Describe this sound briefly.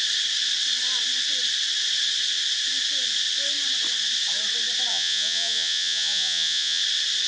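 Steady high-pitched chorus of insects droning without a break.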